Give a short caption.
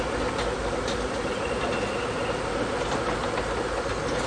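Small electric motors of radio-controlled construction models running steadily, a constant whine.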